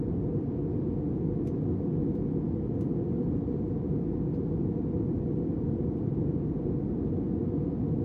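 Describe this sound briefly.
Steady in-flight cabin noise of an Airbus A321neo: an even, low rush of engine and airflow heard from a window seat.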